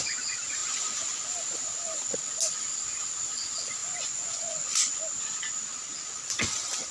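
A long-handled steel blade striking into the base of an oil palm and the soil around it: about five sharp chopping strikes at irregular intervals. Behind them runs a steady high insect drone with faint bird chirps.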